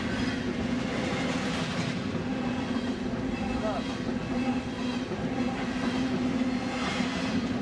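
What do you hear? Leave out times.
Double-stack container train's well cars rolling past close by: a steady loud rumble of steel wheels on rail, with repeated clicks and clacks from the trucks.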